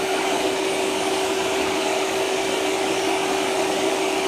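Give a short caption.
Vacuum cleaner motor running steadily with a constant hum and rushing air, sucking through a blockage that has just been cleared.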